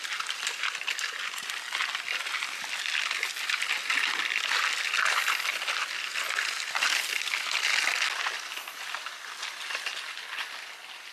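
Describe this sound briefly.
Footsteps crunching on a dirt and gravel trail.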